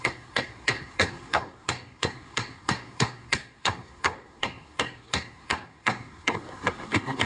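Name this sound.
blade chopping wood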